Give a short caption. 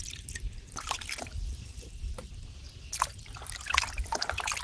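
Water splashing and sloshing in a plastic basin as hands rub and turn raw chicken drumsticks to wash them.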